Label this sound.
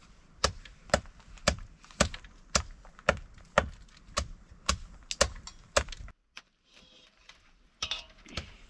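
chopping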